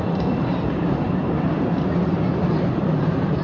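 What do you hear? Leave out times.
Open-car cave tourist train running along its track: a steady, loud rumble with faint clicks.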